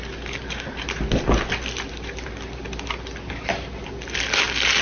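Clear plastic wrapping crinkling as hands handle and open it, with scattered crackles that grow denser and louder near the end. A soft thump about one and a half seconds in.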